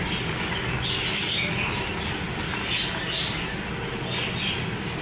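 Birds chirping in short, irregular calls over a steady low background hum.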